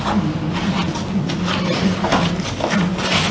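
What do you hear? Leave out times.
Paper and card rustling as the pages of a handmade paper journal are opened and turned by hand, in a run of soft shuffles.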